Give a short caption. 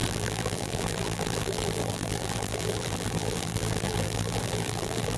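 Hot spring water running steadily.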